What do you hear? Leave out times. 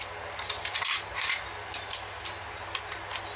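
Steel slide and hammer of a WE M1911A1 gas blowback airsoft pistol being worked by hand with the magazine out: a dozen or so sharp, irregular metallic clicks and clacks as the slide is drawn back and snaps forward. The slide runs smooth.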